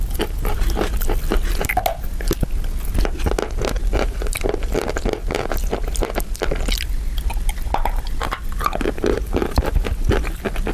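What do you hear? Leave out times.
Close-miked biting and chewing of wet chalk coated in creamy paste: a dense, uneven run of crunches and soft wet squishes.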